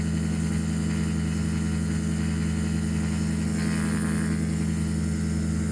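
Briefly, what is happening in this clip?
Rotax 582 two-stroke twin engine and propeller of a Spectrum Beaver ultralight opening up for takeoff.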